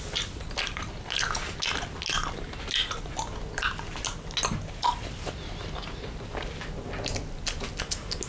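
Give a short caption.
A mouthful of Hubba Bubba bubble gum being chewed.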